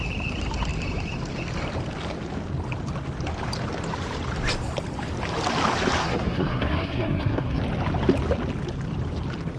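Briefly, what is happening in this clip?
Small waves lapping and splashing against a rocky lake shore, with wind on the microphone and a steady low hum underneath. There are a few light clicks here and there.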